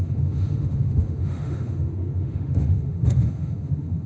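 A steady, fluctuating low rumble with no clear pitch, and a brief sharp click about three seconds in.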